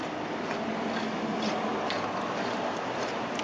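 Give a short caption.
Engine oil trickling out of an oil-filter housing as its cap is unscrewed by hand: a steady splashing hiss that slowly grows louder, with scattered light clicks from the cap and hand.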